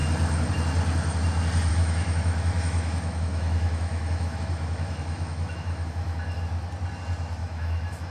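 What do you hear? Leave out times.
SunRail commuter train's MP32PH-Q diesel locomotive pulling away, its engine a steady low drone over rail noise that fades gradually as the train recedes.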